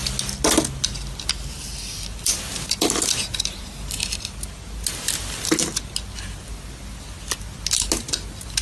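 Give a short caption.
A snap-off utility knife blade cutting through a hard bar of soap.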